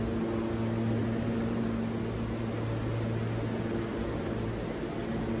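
Subway train running: a steady, loud rumble with a low electric hum.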